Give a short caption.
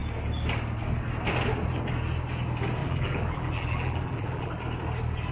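Engine of a resort shuttle road train, a rubber-tyred tractor pulling open carriages, running steadily as it drives along.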